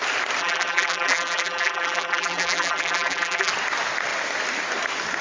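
Audience applauding: dense, steady clapping from many hands, beginning to ease near the end.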